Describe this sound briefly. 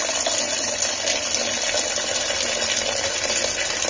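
Boiled milk poured from a height into a small steel bowl, a steady splashing pour meant to froth the milk.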